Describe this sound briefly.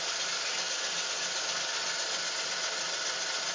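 Small airbrush compressor running loudly and steadily, driving a single-cylinder Stuart No. 4 replica model steam engine on compressed air, whose rapid, even mechanical beat runs underneath. The engine is running smoothly, with no binding.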